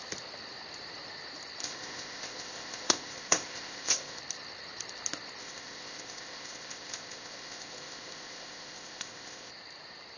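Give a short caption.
Crickets chirping in a steady high trill.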